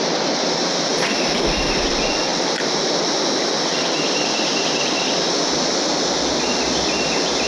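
Steady high-pitched drone of a periodical (17-year) cicada chorus, with a faint repeated chirping above it and a single sharp click about two and a half seconds in.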